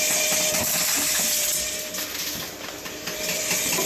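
Envipco ULTRA48 reverse vending machine handling a plastic bottle that has just been taken into its chamber: a steady motor whine over a hiss, which dips a little around the middle.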